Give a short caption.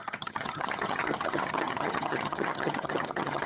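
A group of people clapping.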